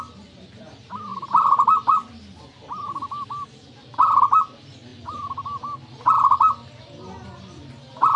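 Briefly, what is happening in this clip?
Zebra dove (perkutut) cooing.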